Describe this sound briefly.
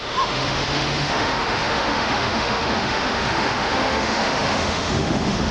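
Wind buffeting the microphone over street traffic noise.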